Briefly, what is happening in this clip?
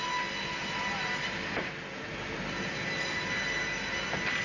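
Woodworking saw machine running steadily, a high-pitched whine over mechanical noise.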